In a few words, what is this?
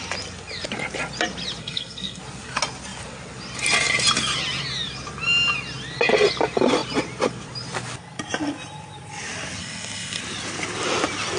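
ladle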